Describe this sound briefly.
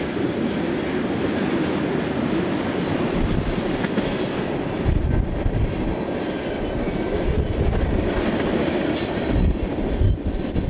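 A BNSF freight train rolling past, its cars' wheels clacking over the rail joints with a steady loud rumble.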